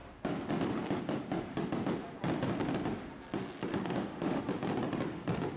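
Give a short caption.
Aerial fireworks display.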